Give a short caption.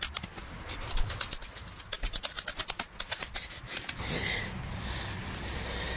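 Hammer blows striking an old smartphone on a wooden tree stump.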